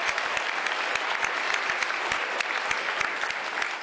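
Loud applause from a large audience of schoolchildren and adults, many hands clapping at once.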